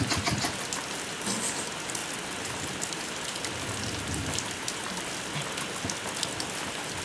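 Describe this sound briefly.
Steady rain falling.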